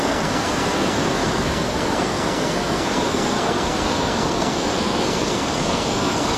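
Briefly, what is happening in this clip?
Ocean surf breaking and washing on the shore in a steady hiss, with wind rumbling on the microphone.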